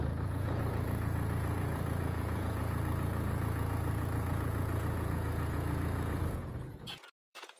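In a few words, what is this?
electric motor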